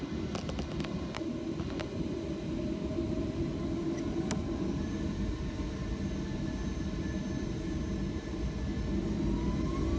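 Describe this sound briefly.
Boeing 737-800's CFM56 jet engines and rolling noise heard inside the passenger cabin, growing steadily louder as the engines spool up for the take-off roll.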